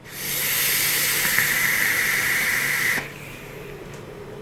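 A long draw on a Wotofo Ice 3 rebuildable dripping atomiser: air hisses steadily through its top airflow for about three seconds, then stops abruptly. A much quieter breathy hiss follows as the vapour is exhaled.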